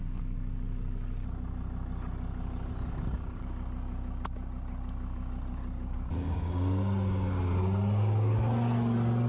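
Diesel car engine running steadily, then pulling away about five and a half seconds in, its note rising as it accelerates.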